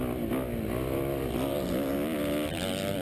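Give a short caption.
2012 Kawasaki KX250F's single-cylinder four-stroke engine racing around a motocross track, its pitch climbing and falling over and over as the rider accelerates, shifts and rolls off.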